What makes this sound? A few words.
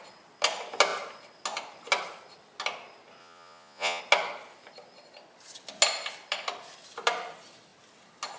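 wrench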